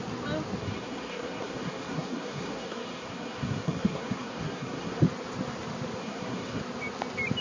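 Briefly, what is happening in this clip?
Honeybees swarming around an open wooden hive, buzzing in a steady hum, with a few low thumps.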